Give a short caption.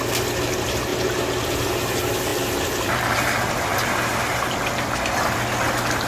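Chicken curry boiling hard in a pan, a steady bubbling over a low steady hum.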